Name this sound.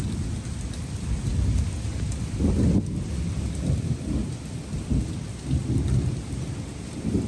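thunderstorm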